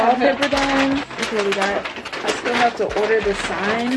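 A woman talking.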